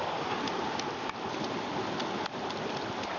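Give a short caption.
Fast stream rushing over rocks, a steady loud wash of water.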